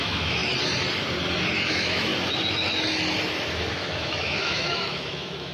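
Busy road traffic: motorcycles and scooters passing close one after another, engine and tyre noise swelling and fading with each pass.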